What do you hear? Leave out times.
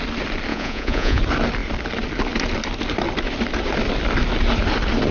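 Bicycle tyres rolling over packed snow: a steady crackling crunch, with scattered clicks and rattles from the bike.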